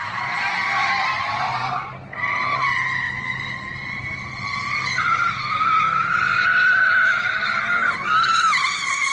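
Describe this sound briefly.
Tyres squealing almost without a break as a Nissan S15 200SX drifts, its turbocharged SR20DET four-cylinder revving up and down underneath. The squeal cuts out briefly a few times as the car switches direction between corners.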